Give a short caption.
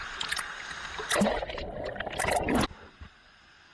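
Waterfall water pouring and splashing onto the camera, loud and rushing.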